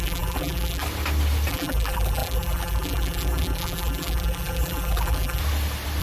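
A fishing boat's engine idling with a steady low throb, with a few sharp knocks and clatters over it.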